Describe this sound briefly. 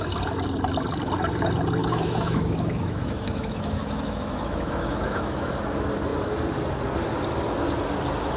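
Water from a pump-fed, hand-carved wooden fountain trickling and splashing steadily down the carving.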